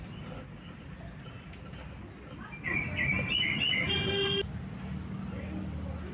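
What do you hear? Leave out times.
Small birds chirping in repeated short clusters, over dry crackling and rustling as dried poppy seed pods are broken open and their seeds shaken out.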